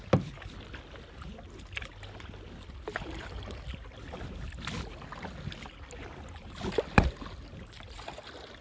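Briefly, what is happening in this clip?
Kayak paddle strokes: the blades dip and splash in calm water, with dripping between strokes.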